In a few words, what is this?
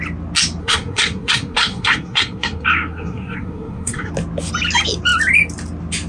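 budgie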